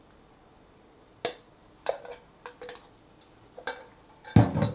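A few light knocks and clicks of kitchenware on a stone mortar as rice is tipped and pushed into it, with a louder, heavier knock near the end.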